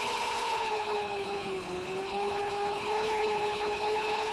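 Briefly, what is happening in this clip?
Tricopter's brushless motors and propellers whining, heard close up from the onboard camera, the pitch falling and rising with the throttle.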